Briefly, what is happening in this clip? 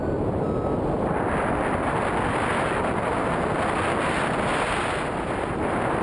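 Airflow rushing over a flying paraglider pilot's camera microphone.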